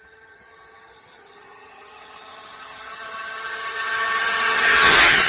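Sport motorcycle approaching at a steady speed and passing close by. Its engine note grows louder, peaks with a rush of wind noise about four and a half seconds in, then drops in pitch as it goes past.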